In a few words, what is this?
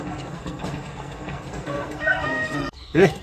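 rooster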